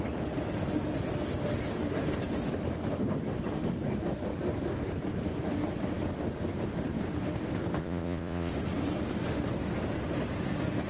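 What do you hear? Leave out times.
Freight cars of a passing train rolling by, steel wheels running on the rails in a loud, steady, unbroken clatter.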